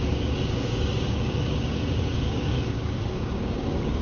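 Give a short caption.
Semi-truck running at highway speed, heard inside the cab: a steady engine and road rumble with a few held hum tones.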